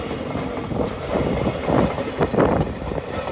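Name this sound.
freight train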